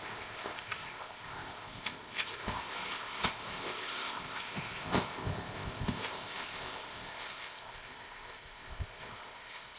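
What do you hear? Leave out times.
An Asian elephant bathing in a muddy pond, the water sloshing and splashing steadily around it as it rolls and wades.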